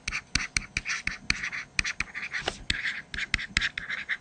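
Stylus tapping and scratching on a tablet screen while block letters are handwritten: a quick run of short taps and brief scratchy strokes, several a second.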